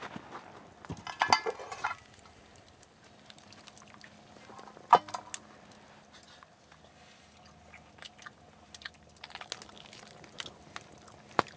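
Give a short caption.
Boiled fox meat being handled out of a pot and eaten.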